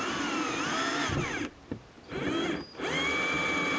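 Electric drill driving a screw through a small metal corner bracket into a wooden batten, run in three goes: a first run whose pitch rises and falls with the trigger, a short burst, then a longer steady run.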